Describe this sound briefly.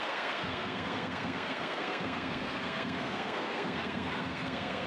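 Large football crowd chanting and singing, a steady dense wash of many voices.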